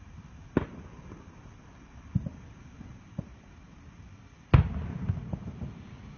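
Aerial fireworks shells bursting: sharp bangs about a second apart, the loudest about four and a half seconds in, followed by a rumbling tail and a few smaller pops.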